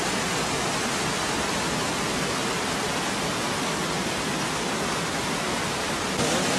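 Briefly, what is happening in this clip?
Rushing water of small waterfalls on the Asopos river pouring over rock: a steady hiss of falling water.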